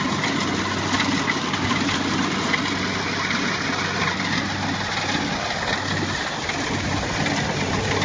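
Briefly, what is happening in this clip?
Kubota rice combine harvester running while it cuts rice: steady engine and harvesting machinery noise.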